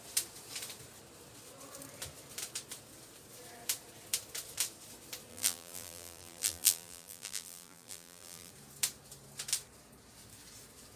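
Irregular sharp clicks and taps as a replacement laptop LCD panel is handled and pressed into the netbook's plastic display lid, the loudest about six and a half seconds in.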